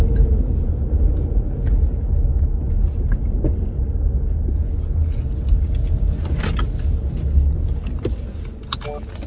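Car driving: a steady low road rumble that eases off over the last couple of seconds, with a few light clicks near the end.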